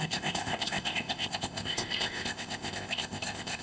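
Fine steel file scraping in a quick run of short, faint strokes over a hardened A+B epoxy putty fill on the chipped edge of a ceramic plate, the fill almost planed down to the level of the glaze.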